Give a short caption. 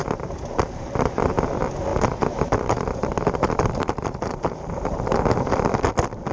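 Road bike rolling at speed, heard from a handlebar-mounted camera: a steady rumble of wind on the microphone and tyres on the concrete road, with frequent sharp rattles and knocks as the bike jolts over the road's joints and cracks.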